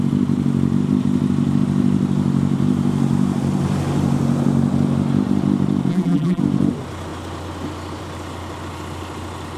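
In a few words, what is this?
motorcycle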